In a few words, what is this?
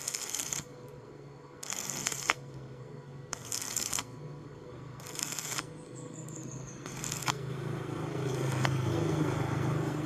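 arc welder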